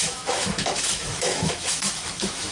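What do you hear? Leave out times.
Puppies moving about, with scattered irregular light clicks and taps.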